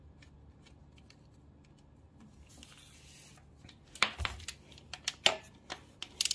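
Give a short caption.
Hand ratchet clicking in short, irregular bursts as the bolt holding a knock sensor on a Mercedes M119 V8 block is run down.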